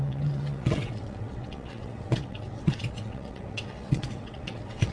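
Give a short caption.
Soup ingredients going into an enamel pot: plastic food packets crinkling and rustling, with scattered clinks and taps of food and a knife against the pot. A steady low hum lies under it.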